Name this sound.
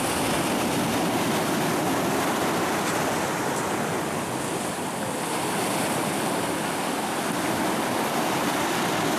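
sea surf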